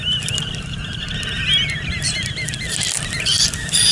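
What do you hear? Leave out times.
A flock of wading shorebirds calling: overlapping chattering and trilling calls, with many short sharp calls scattered throughout, over a faint low background rumble.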